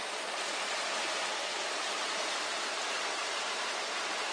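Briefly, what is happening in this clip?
Steady rush of running water, like a stream or small waterfall, unchanging throughout.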